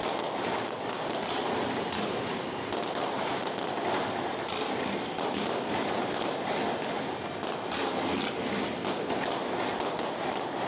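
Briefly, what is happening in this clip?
Daytime fireworks going off in rapid succession: a dense, continuous crackle of many small bangs.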